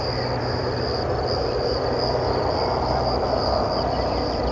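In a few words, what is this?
cricket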